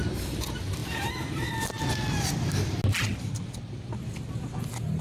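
A rooster crowing once, faint, a single call lasting about a second and a half, over a steady low rumble. About three seconds in, a single sharp knock is the loudest sound.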